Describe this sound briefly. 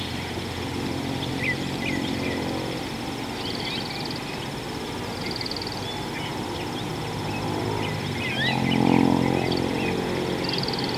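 Wild outdoor ambience: many small birds chirping in short, quick rising notes, with a few repeated higher calls, over a steady low hum.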